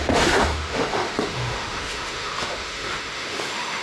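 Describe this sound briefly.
Scattered scraping and knocking of work tools.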